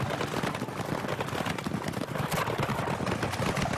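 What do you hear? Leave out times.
A troop of horses galloping hard, a dense, continuous drumming of many hooves.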